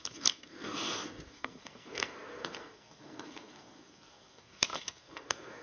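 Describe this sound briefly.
Pencil point tapping and scratching through the holes of a plastic template onto a leather strap, with short rustles as the template is slid along the strap.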